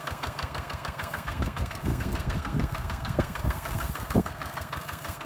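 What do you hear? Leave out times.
Single-cylinder diesel engine of a Hinota HG Gold 155 DI walking tractor running under load while it pulls a plough through dry soil, with a steady, even beat.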